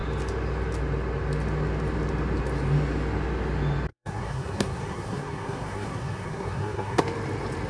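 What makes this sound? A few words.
induction cooktop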